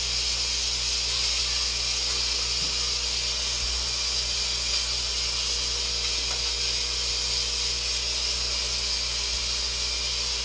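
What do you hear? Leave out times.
A steady mechanical hum with a low drone and a faint steady tone, with a few light clicks and knocks as food is laid into a stainless-steel pot.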